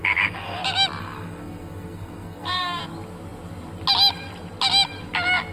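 An animal, most likely a bird, giving short pitched calls, about six of them at uneven intervals, over a steady low background hum.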